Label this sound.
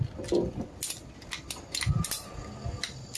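hose cutter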